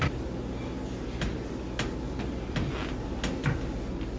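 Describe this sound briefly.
A glass tabletop in a metal-framed console table being wiped down with glass cleaner and a cloth, with an irregular run of light knocks and clicks of glass and frame under the hand.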